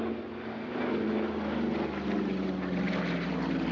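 A Douglas C-47A Skytrain (DC-3) flies past on its two Pratt & Whitney R-1830 Twin Wasp radial engines and propellers, with a steady drone. The pitch falls steadily as the plane passes and climbs away.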